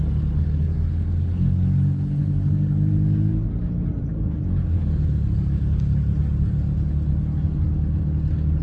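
Volkswagen Saveiro pickup driving, heard as a steady deep rumble with the low bass of its aftermarket car sound system coming through; the low notes shift a couple of times.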